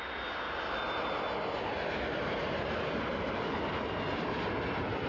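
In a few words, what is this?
jet airliner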